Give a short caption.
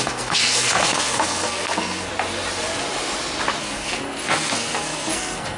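A folded paper getting-started leaflet rustling and crackling as it is unfolded and handled.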